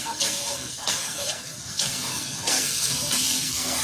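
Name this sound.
footsteps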